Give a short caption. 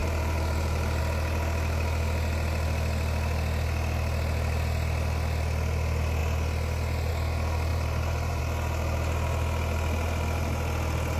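Farmtrac 45's three-cylinder diesel engine running steadily under load while it pulls a 16-disc harrow through the soil.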